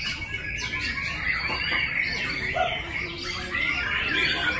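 White-rumped shama (murai batu) singing a rapid, unbroken run of varied chirps and trills.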